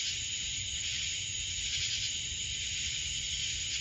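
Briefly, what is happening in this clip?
A steady, high-pitched chorus of insects with a faint, fast pulsing.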